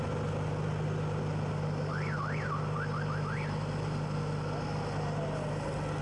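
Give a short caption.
Steady, loud low drone of a semi truck's diesel engine running as it moves past at parade pace.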